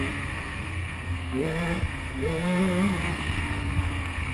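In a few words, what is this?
motorcycle engine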